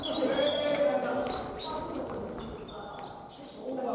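Badminton rally on a wooden gymnasium floor: short high sneaker squeaks as players move, a few sharp shuttlecock hits off rackets, and players' voices, all echoing in the hall.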